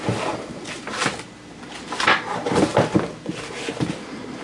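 Pages of a spiral-bound cookbook being turned and the book handled: a series of short, soft paper rustles and light knocks, the loudest a little past two seconds in.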